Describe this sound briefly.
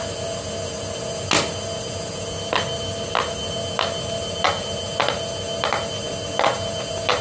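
Bubbles of a silicone pop-it fidget toy being pressed one at a time.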